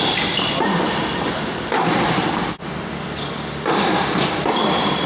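Tennis rally: sharp racquet-on-ball hits and ball bounces, spaced about a second or two apart, echoing in a large indoor hall.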